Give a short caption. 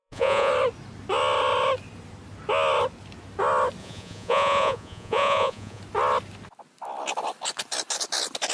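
Meerkat calls spliced from several recordings.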